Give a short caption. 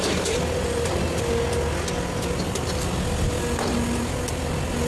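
Hydraulic excavator's diesel engine running steadily with a wavering whine, while the arm swings.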